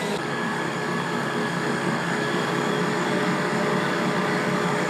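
Electric stand mixer running steadily, its motor humming as it works flour into a large batch of bread dough.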